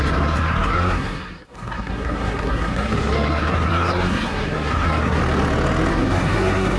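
A vehicle engine running steadily with a low hum. The sound drops out briefly about one and a half seconds in and then resumes.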